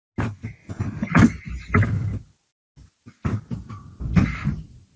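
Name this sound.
desk knocks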